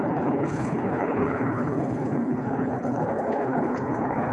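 MiG-29 Fulcrum fighter's twin RD-33 turbofan engines, a loud, steady jet noise from the aircraft maneuvering overhead.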